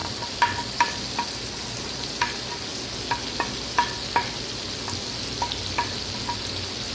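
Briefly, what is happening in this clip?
Garlic spread and chopped seasoning sizzling in a nonstick frying pan, stirred and scraped with a wooden spoon.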